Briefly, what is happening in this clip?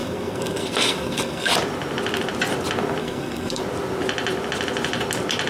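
Hands handling stiff tulle netting on a sheet of paper: bouts of quick crinkly rustling.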